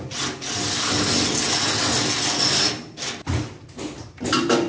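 24 V cordless drill boring a hole through the sheet-steel floor of an electrical panel enclosure, running steadily for about two and a half seconds and then stopping. A few knocks and clatter follow as the drill is lifted and moved.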